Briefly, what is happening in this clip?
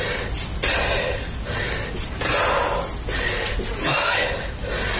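A man breathing hard from the exertion of kettlebell swings.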